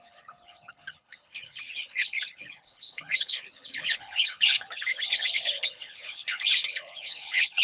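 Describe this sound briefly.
Budgerigars chattering continuously in rapid, high-pitched calls.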